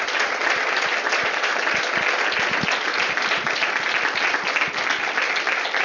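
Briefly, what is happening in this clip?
Audience applauding: dense clapping from many hands, held steady throughout.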